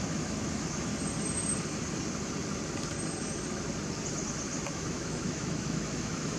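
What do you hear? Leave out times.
Steady outdoor background noise, a low rumble with hiss, like distant traffic or wind.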